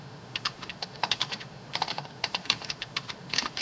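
Typing on a computer keyboard: irregular keystrokes coming in short quick runs.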